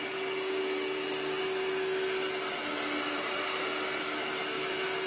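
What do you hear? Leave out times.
Panasonic MC-V5320 upright vacuum cleaner with a 12-amp Lamb Electric motor, running steadily as it is pushed back and forth over carpet. Its whine wavers and shifts slightly with each stroke.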